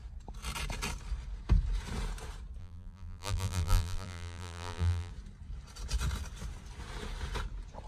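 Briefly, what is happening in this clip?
Deployed steering-wheel airbag being cut out with a utility knife: irregular rasping and rubbing of the blade and the stiff airbag fabric, with occasional dull knocks.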